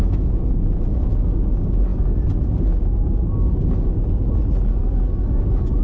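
Loud steady low rumble of wind on the microphone.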